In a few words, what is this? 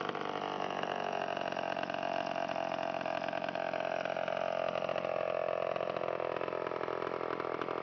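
chainsaw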